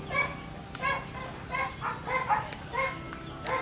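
An animal calling in a steady series of short, pitched calls, about one every two-thirds of a second.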